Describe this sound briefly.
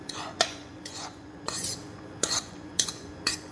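Metal fork clinking and scraping against a bowl while tossing fried instant noodles with sausage slices.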